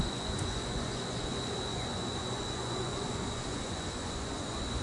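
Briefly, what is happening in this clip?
Insects trilling in one steady, unbroken high note.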